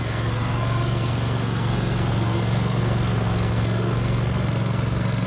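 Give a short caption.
solo by AL-KO T22-110.0 HDH-A V2 Premium ride-on lawn tractor running steadily under load, its engine working as it cuts through tall, long-unmown grass on a slope.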